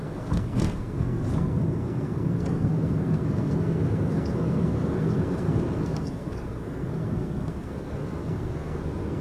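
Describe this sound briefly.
Nissan NV200 van driving heard from inside the cabin: steady engine and road rumble.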